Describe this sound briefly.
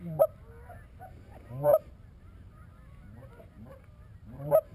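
Goose honks.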